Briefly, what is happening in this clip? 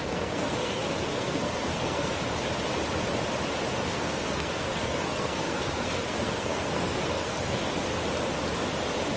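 Mountain stream rushing over boulders and small waterfalls: a steady, even rush of water.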